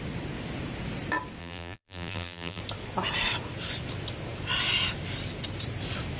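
Leaves rustling and crinkling as they are handled, with a few light clicks and taps.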